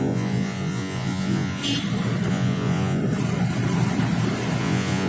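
Auto-rickshaw engine running steadily as it drives along, heard from the open passenger cabin together with road noise.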